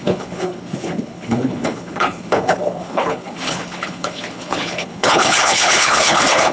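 Metal spoon stirring a flour-and-oil roux in a stainless steel saucepan, scraping the pot bottom in soft scattered strokes. About five seconds in comes a loud burst of rapid, even scraping strokes lasting over a second.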